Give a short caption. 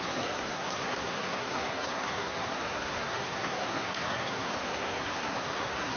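Heavy rain falling steadily.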